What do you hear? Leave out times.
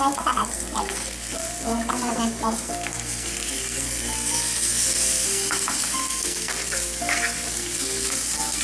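Diced potatoes and onions frying in hot oil in a pan, with a steady sizzle. A spatula scrapes and knocks against the pan now and then as the egg-and-potato patties are turned.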